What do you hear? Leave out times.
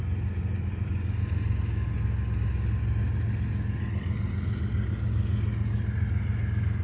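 Steady low mechanical rumble.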